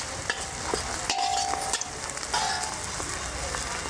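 Green peas, onion and spices frying in oil in a large kadhai, sizzling steadily, while a spoon stirs them, with a few sharp clinks and two short squeaky scrapes of the spoon against the pan.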